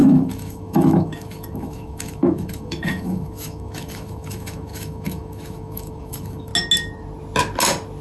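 Wooden cooking chopsticks stirring and knocking against a glass mixing bowl: a string of separate clacks and clinks, the loudest a little past seven seconds in, over a faint steady hum.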